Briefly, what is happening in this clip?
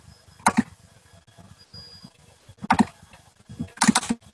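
A few sharp clicks at a computer, in three short groups.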